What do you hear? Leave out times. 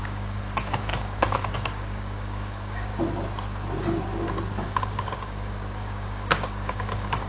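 Computer keyboard being typed in several short bursts of keystrokes, over a steady low hum.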